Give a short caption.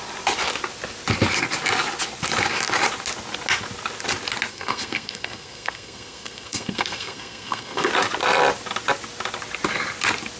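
Hands handling toy-doll packaging while freeing a tiny gold key accessory from it: crinkling and rustling with scratches and sharp clicks.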